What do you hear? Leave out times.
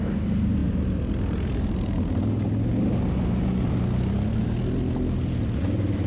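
Can-Am Renegade 800 quad's V-twin engine running under load as it ploughs through a muddy pond, its note rising and falling with the throttle.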